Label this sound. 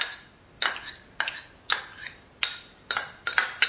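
spoon and bowl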